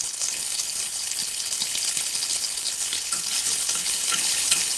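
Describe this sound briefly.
Oil sizzling and crackling steadily around tomato slices frying in a baking dish on a stove burner.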